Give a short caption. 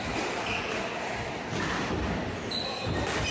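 A squash rally: the ball cracks off rackets and walls a few times, each hit sharp and echoing in the court.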